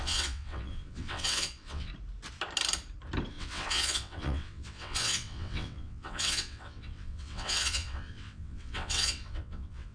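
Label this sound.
ratchet wrench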